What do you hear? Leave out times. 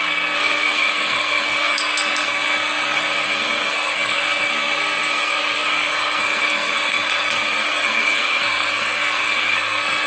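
Bench drill press running steadily, its motor and spindle gearing giving a constant whine.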